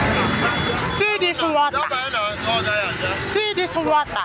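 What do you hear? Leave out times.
Voices talking over the running and road noise of a moving keke auto-rickshaw in a busy market street.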